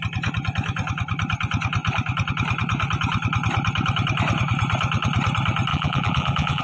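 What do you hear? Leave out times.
Two-wheel walking tractor's single-cylinder diesel engine chugging steadily under load as it works a wet rice paddy.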